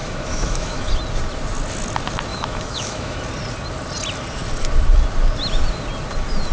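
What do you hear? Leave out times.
Plains zebras stepping and moving about on dry, dusty ground, heard as low thuds and rumble that come and go, with small birds chirping in short calls throughout.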